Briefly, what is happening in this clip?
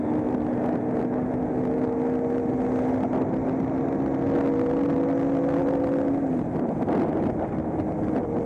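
Motorcycle engine running at highway cruising speed under a steady rush of wind, its note creeping slowly higher as it pulls.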